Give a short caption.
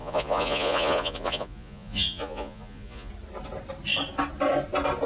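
Hand work on a 3D-printed plastic bracket.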